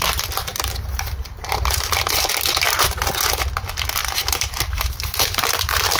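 Foil wrapper of a Pokémon Sun & Moon booster pack crinkling and tearing as hands pull it open, loudest about one and a half to two and a half seconds in.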